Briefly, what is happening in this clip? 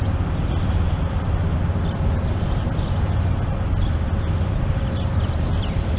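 Outdoor ambience: a steady low rumble of wind on the microphone, with many short chirping animal calls scattered throughout.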